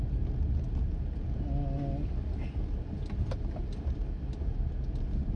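Car driving along a rough unpaved road, heard from inside the cabin: a steady low rumble of engine and tyres, with a few light knocks and rattles about three seconds in. A brief hum of a man's voice comes about two seconds in.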